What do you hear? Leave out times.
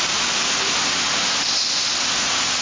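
Vacuum tube lifter's blower running: a loud, steady rush of air with a faint low hum underneath.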